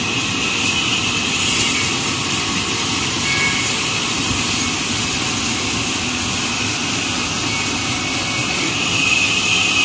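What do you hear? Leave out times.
Horizontal band sawmill running steadily with a continuous hiss. A deeper layer.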